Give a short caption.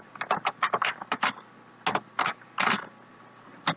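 Typing on a computer keyboard.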